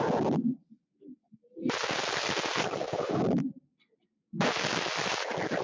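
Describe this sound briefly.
A class of schoolchildren reciting a poem in unison, heard as loud, badly distorted, crackling sound.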